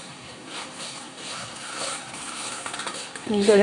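Wire whisk stirring dry flour in a stainless steel bowl: soft, irregular scratchy swishes with light ticks of the wires against the metal. A voice starts near the end.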